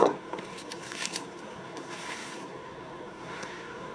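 Art crayons in plastic packaging being handled. There is a sharp click right at the start, a few faint ticks, then a brief soft rustle about two seconds in.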